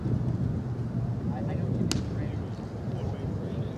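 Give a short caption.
A low, steady rumble of wind on the microphone at a baseball field, with faint distant voices.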